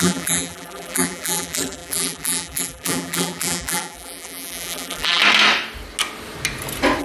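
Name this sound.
belt grinder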